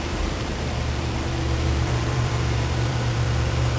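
Steady low machinery drone with a few faint steady tones above it, growing a little louder about one and a half seconds in.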